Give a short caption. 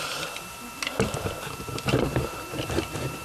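Light clicks and taps of a plastic and die-cast G1 Hot Rod Transformers figure being handled and its parts adjusted.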